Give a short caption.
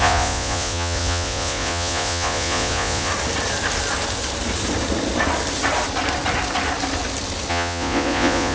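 Chopped onions, curry leaves and bell peppers sizzling in a hot non-stick frying pan, stirred and scraped repeatedly with a slotted spatula.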